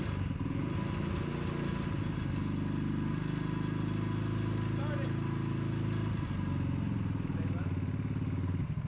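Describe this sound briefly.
Helix 150 go-kart's engine being cranked by its starter in a steady rhythmic churn.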